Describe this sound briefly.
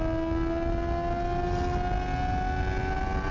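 Honda CB650R inline-four engine pulling hard under riding load.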